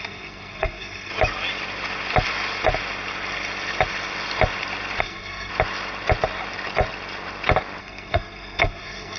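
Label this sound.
water slapping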